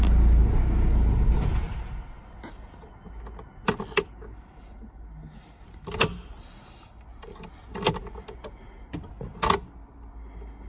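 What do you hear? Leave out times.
Opel Astra H 1.7 CDTI four-cylinder diesel started from cold.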